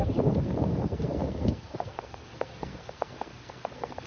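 Wind rumbling on a phone's microphone for nearly two seconds, then dropping away to a quieter background with a string of light, irregular ticks.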